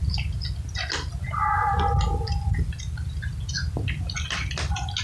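Cats crunching dry kibble, a steady run of small sharp crunches and clicks. Twice a held pitched tone of about a second sounds over the chewing, once about a second in and again near the end.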